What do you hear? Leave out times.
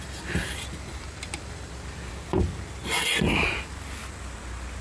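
Metal knocks and clicks from a Volvo 850 steering column and its ignition lock being handled on a car's sheet-metal body.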